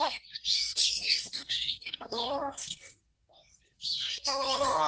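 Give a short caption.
Small birds chirping quickly and high, over which a chicken gives long drawn-out calls.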